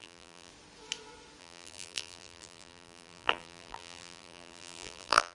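Scattered small clicks and light rustling as chilli flakes are sprinkled by hand over a pizza on a steel plate, with a sharp double click near the end.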